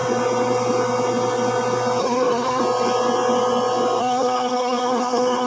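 Steady machine hum with several constant tones, unchanging throughout.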